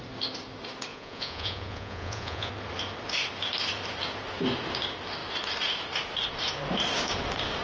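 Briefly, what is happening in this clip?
Cooking oil heating in a wok, crackling with many small, irregular pops.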